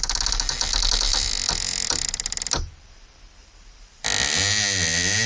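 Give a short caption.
Sound-design effects.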